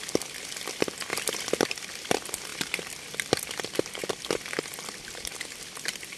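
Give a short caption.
Steady rain, with many separate drops heard as sharp, irregular taps over a constant hiss.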